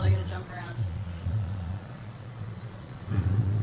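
Brief bits of a child's voice over low rumbling handling noise from a phone held and moved about at close range.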